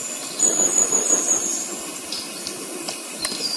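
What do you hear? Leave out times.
Forest ambience.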